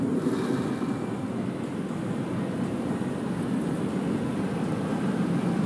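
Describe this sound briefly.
Automatic tunnel car wash working on the car, heard from inside the cabin: a steady, loud rushing rumble.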